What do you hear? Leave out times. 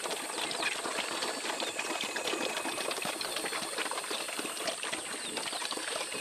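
A herd of pigs and piglets eating wet mash from troughs: a continuous, dense clatter of chomping, smacking and slurping.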